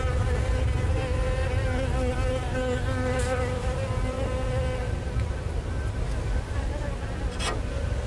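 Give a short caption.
A flying insect buzzing faintly.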